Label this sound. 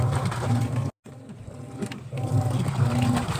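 washing machine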